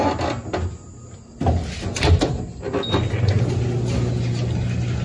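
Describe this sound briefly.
Electrolux LAC17 top-loading washing machine: a few clicks and knocks.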